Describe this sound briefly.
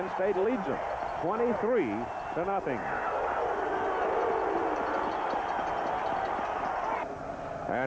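Voices that sound like speech but were not picked up as words, over the steady noise of a large stadium crowd, as heard on an old TV broadcast.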